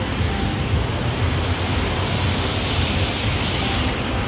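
Wind buffeting a phone microphone, a steady rumble, over an even hiss of street traffic on wet road that swells a little about three seconds in.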